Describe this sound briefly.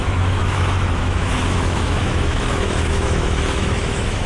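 Steady traffic noise.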